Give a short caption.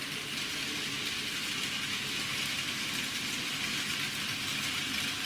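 N-scale model trains running on the track.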